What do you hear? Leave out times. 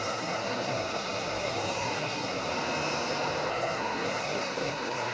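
Airbus A320 jet engines running at taxi power, a steady rushing noise with a high whine, mixed with the spray of fire-truck water cannons.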